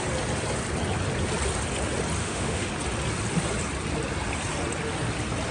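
Steady wash of moving pool water sloshing and lapping close to the microphone, held at the water's surface.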